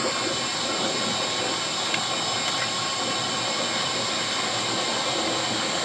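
Steady rainforest ambience by a creek: a constant rush of water under a high, even insect drone, with one faint click near the middle.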